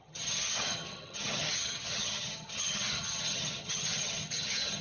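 Manual chain hoist being hauled hand over hand, its chain running through the block. The noise is loud and comes in strokes about once a second, starting a moment in.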